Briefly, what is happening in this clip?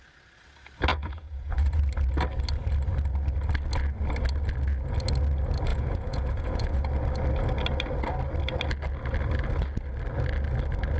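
Wind buffeting the microphone of a GoPro on a moving bicycle: a loud, steady, deep rumble with frequent rattling clicks from the bike over the road surface.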